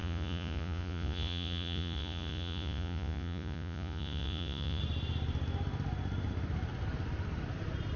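Busy city road traffic: a steady low rumble of passing vehicle engines, with a high buzzing sound that comes and goes a few times.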